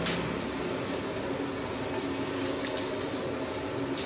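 A hand squelching chicken pieces through thick, wet masala marinade in a large aluminium pot, with several short sharp wet clicks. A steady hum runs underneath.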